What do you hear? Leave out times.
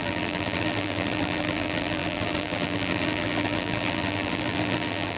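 Steady hum and hiss of a fan running inside an enclosed Ferris wheel cabin, which has air conditioning and heating.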